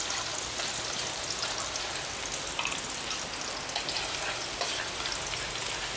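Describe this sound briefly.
Onion frying in hot oil in a pan.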